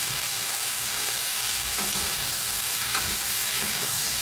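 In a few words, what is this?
frying food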